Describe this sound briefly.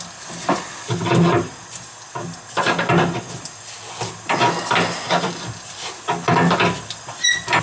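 Irregular clicks, knocks and scrapes of hand tools on the metal fittings of an old laundry tub faucet as it is worked loose for removal.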